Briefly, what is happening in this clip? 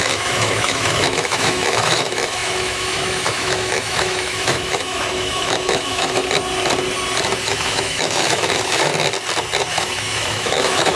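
Electric hand mixer running steadily, its beaters churning butter and sugar in a bowl into a creamy mixture.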